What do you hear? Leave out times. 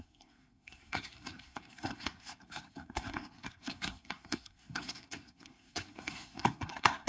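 Handling noise from a Blu-ray combo pack: the cardboard slipcover rubbing and sliding against the plastic case, with scattered sharp clicks and knocks of the plastic case against a wooden floor.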